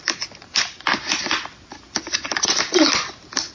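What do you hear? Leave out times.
Small plastic toy figures and a plastic playset clicking and tapping irregularly as they are handled, with many quick, light clicks.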